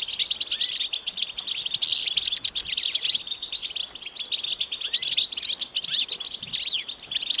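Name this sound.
goldfinch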